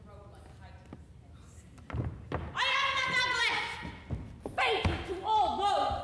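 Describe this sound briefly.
Stage-combat scene on a wooden stage in a large hall.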